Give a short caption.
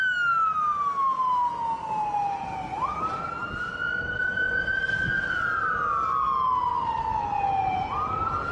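Fire truck siren wailing. Each cycle rises quickly to a high pitch, holds briefly.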